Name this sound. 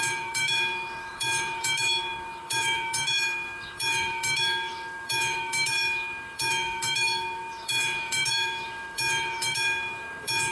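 crossing bell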